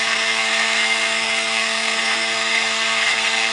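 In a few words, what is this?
heat gun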